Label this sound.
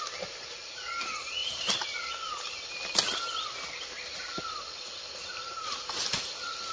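animal call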